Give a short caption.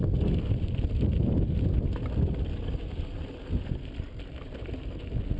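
Wind buffeting the camera microphone, mixed with mountain bike tyres rolling and crunching over loose gravel on a fast downhill run.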